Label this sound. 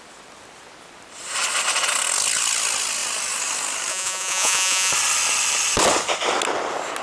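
firework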